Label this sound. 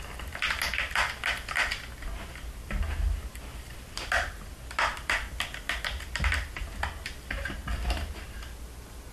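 spatula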